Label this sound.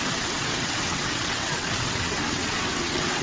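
hail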